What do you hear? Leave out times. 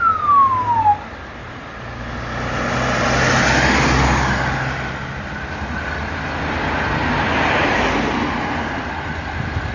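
Ambulance sirens. First a slow rising and falling wail.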